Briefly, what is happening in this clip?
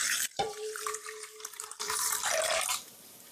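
Water poured into a glass bowl onto powdered gelatin to bloom it.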